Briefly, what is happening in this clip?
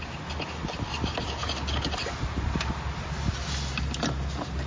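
Hands handling a plastic wiring plug and harness at a blower motor resistor: plastic rubbing and scratching on plastic.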